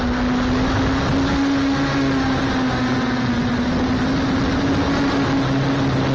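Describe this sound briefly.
Brushless motors and propellers of an Armattan CF258 FPV quadcopter in flight, heard through its onboard camera: a loud, steady buzzing whine whose pitch wavers up and down with the throttle.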